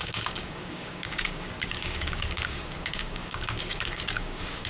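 Typing on a computer keyboard: clusters of quick, irregular keystrokes with short pauses between them.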